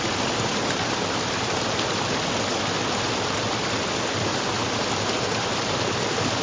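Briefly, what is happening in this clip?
A small waterfall pouring over rocks into a pool: a steady, unbroken rush of splashing water.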